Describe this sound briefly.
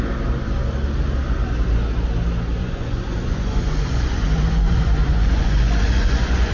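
City road traffic: cars driving past close by at a junction, a steady low engine rumble with tyre noise.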